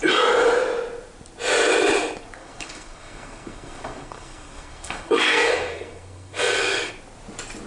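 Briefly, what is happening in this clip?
A man breathing hard through a set of heavy Romanian deadlifts.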